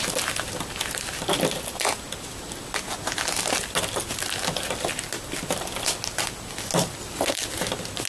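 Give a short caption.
A block of gym chalk broken and crumbled between the fingers: dense, irregular dry crackling and crunching, with a few sharper snaps.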